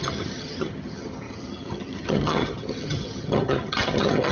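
Metal knocks and scraping from a thick iron bar being set and worked in an improvised bench vise. They come in a few short clusters in the second half, the loudest near the end.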